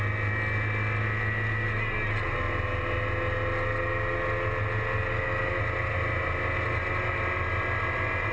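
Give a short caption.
Porsche 944 race car's four-cylinder engine running hard at racing speed, heard inside its stripped cabin, its note repeatedly rising and falling with acceleration, shifts and braking.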